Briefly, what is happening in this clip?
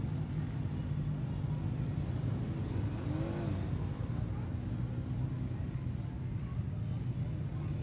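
A slow procession of motorcycles and cars passing close by, their engines running in a continuous drone.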